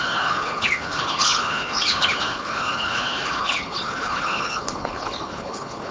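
Small birds chirping: many short, quick chirps that sweep down in pitch, scattered and overlapping, thinning out near the end.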